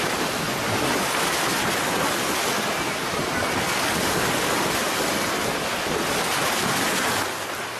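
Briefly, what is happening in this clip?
Wind buffeting the microphone over the wash of waves, rising and falling in gusts.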